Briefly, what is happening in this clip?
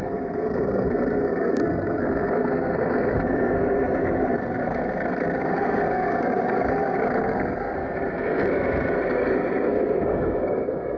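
Tamiya M26 Pershing radio-controlled model tank driving: a steady mechanical whine and engine-like drone from the model, shifting in pitch several times as it moves.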